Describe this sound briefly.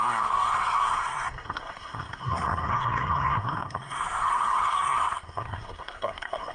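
A scuba diver breathing underwater through a regulator.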